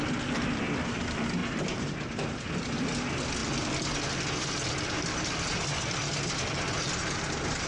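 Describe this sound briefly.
New Holland T4.75 tractor's diesel engine running steadily under load while pulling a loader wagon that picks up hay, with the clatter of the machinery mixed in. The sound changes abruptly a few times.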